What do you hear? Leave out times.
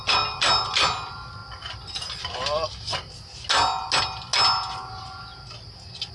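Sharp metal-on-metal taps on the rear shock's lower mounting bolt of a moped, each ringing briefly.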